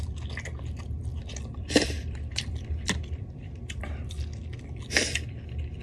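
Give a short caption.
Close-miked chewing of a mouthful of black bean noodles, with frequent wet mouth clicks and smacks scattered throughout, over a steady low hum.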